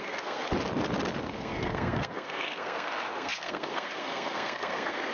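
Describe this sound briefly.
Wind rushing over the camera microphone in flight under an open square parachute canopy.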